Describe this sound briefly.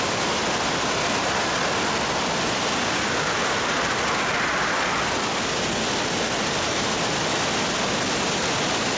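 Loud, steady rushing of a river in spate pouring over whitewater rapids and falls.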